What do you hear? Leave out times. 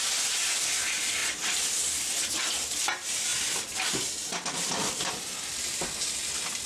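Green tomatillo salsa sizzling on fried tortilla chips in a hot stainless steel pan on a gas burner, a steady hiss.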